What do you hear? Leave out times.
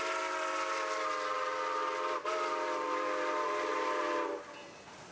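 Whistle of QJ 6988, a Chinese-built QJ-class 2-10-2 steam locomotive, sounding a chord in long blasts: long, long, short, long, the grade-crossing signal. After a short pause comes one more long, louder blast with a deeper note, with steam hiss under it.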